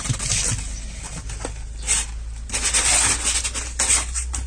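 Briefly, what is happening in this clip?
Kittens' claws scrabbling and scratching at the cardboard sides of their box as they try to climb out: an irregular run of short scratchy rustles and scrapes.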